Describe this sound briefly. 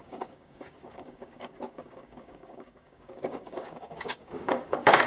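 Small scattered clicks and scratches of a Torx screwdriver and hard plastic parts as the brew-unit carriage inside a DeLonghi ECAM22.110 coffee machine is unscrewed.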